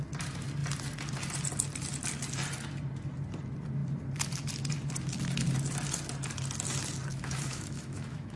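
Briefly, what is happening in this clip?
Thin, dry slices of soap crushed and crumbled by hand into small flakes: crisp crackling crunches that come and go in bursts.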